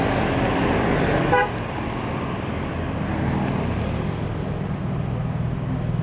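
Road traffic running close by, a motor vehicle's engine droning steadily, with a short horn toot just under one and a half seconds in.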